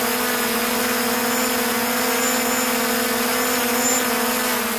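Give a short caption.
DJI Mavic Pro quadcopter's motors and propellers running in flight, heard at close range: a steady, many-toned buzzing whine.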